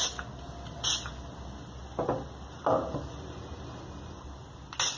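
Short spritzes from a small pump-spray bottle of protective gun oil being applied to a field-stripped pistol's slide and frame: three quick hisses, one right at the start, one about a second in and one near the end. In between come two duller knocks of the metal parts being handled, the second the loudest sound.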